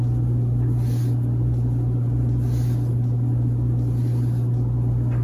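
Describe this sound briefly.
A steady low hum with faint soft rustles of wool yarn being drawn through crocheted fabric by hand.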